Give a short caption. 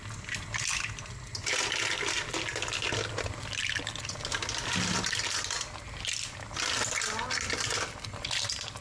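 Repeated metallic clinks and clatter of kitchen utensils against a cooking pan, over a steady low hum.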